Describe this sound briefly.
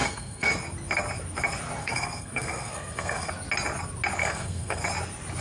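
Steel lathe spindle and its threaded collar clinking and knocking as the collar is turned on the spindle's thread and the spindle is shifted on a metal bench top.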